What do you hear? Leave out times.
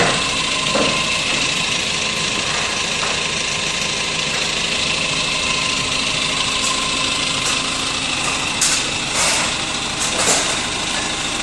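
A large forklift's engine running steadily at idle, with a scattering of short sharp knocks and clanks as it handles a car on its forks.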